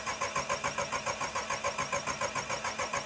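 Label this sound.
engine starter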